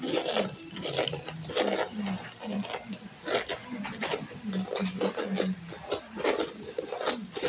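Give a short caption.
A knife cutting and scraping into a raw pumpkin: many short, irregular crunching strokes as the blade works through the flesh.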